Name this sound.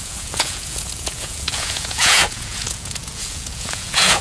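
campfire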